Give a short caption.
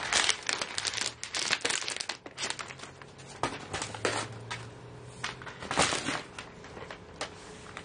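Thin plastic protective wrap crinkling and rustling as it is pulled off a new laptop, in many short, irregular crackles.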